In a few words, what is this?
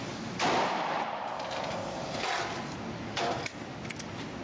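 revolver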